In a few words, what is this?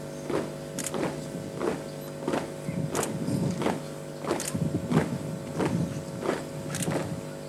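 marching footsteps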